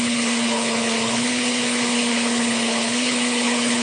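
Countertop blender motor running at a steady speed with an even whir, giving a smoothie of coconut cream and banana its final short blend with basil leaves added.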